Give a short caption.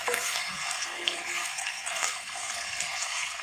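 Chopped onions and bell peppers sizzling steadily in hot oil in a frying pan, stirred with a wooden spatula.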